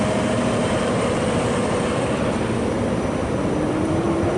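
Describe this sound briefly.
Heavy Scania diesel tractor units running under load as they pass on a hill climb.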